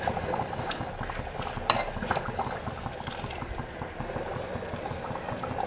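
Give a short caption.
Steel ladle and bowl clinking and scraping against a steel pot while thick black chickpea curry is poured and stirred, with a few sharp clinks standing out.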